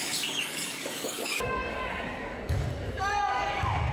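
Indistinct voices calling out in a reverberant gym, strongest in the second half, with a couple of dull thumps.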